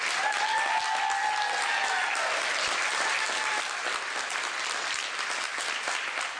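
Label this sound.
applause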